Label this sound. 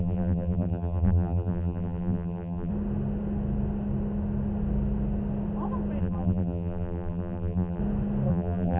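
car engine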